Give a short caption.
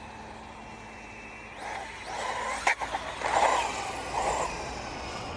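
SKYRC SR5 1/4-scale RC motorcycle speeding past, its electric motor whining with tyre noise.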